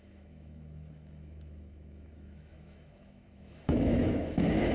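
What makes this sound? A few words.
airsoft gun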